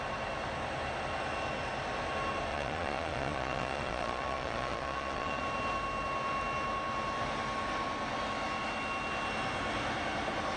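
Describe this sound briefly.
Infranord MZ-class diesel locomotive pulling away under power with a loaded timber train.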